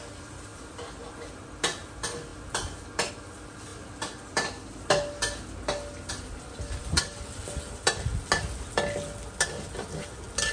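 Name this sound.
wok stir-frying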